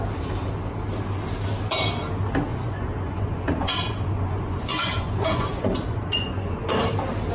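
Stainless steel milk pitcher clinking and knocking as it is handled and positioned under an espresso machine's steam wand: a handful of sharp metallic knocks, the loudest about two seconds in, one ringing briefly, over a low steady hum.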